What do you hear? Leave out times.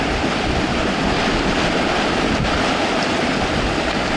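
Mountain stream running: a steady wash of water.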